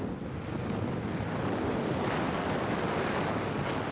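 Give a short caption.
Wind rushing over a falling camera's microphone during a BASE jump freefall from a cliff.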